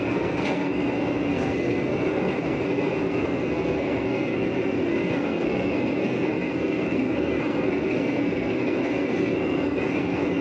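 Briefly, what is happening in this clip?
Steady running noise of a moving train heard inside its rearmost passenger carriage: a continuous rumble and hum from the wheels on the rails, unbroken throughout.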